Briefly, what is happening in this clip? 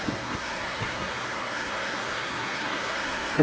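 Wind buffeting the microphone with a steady rush, broken by irregular rustles and knocks from brush and low shrubs being pushed through close by.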